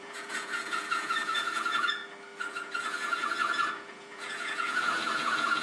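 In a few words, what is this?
metal lathe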